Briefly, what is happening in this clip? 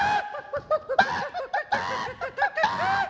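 A quick run of short, high-pitched squeaks, each one rising and falling in pitch, coming in overlapping clusters with brief gaps.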